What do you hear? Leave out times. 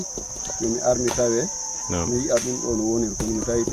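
A steady, unbroken high-pitched chorus of insects trilling, with a man talking over it almost without pause.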